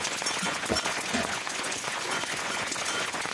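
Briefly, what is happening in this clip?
Heavy rain falling steadily, a dense hiss of countless drops striking the ground and roof.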